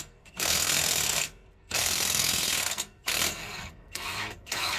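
Milwaukee 2767 M18 Fuel high-torque 1/2-inch cordless impact wrench hammering on a truck wheel nut through a 41 mm socket, in repeated trigger bursts. There are two longer runs of about a second each, then three short bursts in which the motor's whine rises and falls.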